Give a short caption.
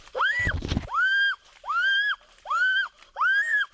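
High-pitched crying wails from a child's voice.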